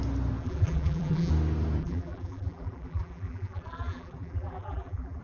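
A low, steady engine hum, like a vehicle running nearby, that drops away about two seconds in. Faint distant voices are heard under and after it.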